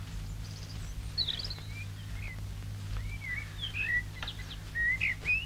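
Wild birds chirping: short calls that glide up and down, coming more often toward the end, over a steady low hum.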